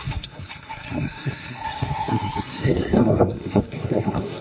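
Diesel farm tractor pulling a trolley loaded with bricks, its engine running as a low rumble that grows louder about three seconds in.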